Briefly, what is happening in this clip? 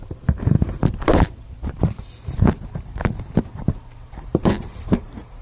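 A dozen or so irregular knocks and thumps, close and sharp.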